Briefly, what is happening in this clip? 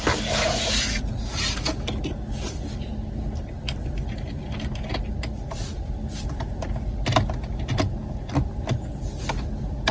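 Fingers tapping the BYD Dolphin's centre touchscreen and pressing the push buttons on its centre-console switch bank, giving scattered small clicks over a low steady background rumble.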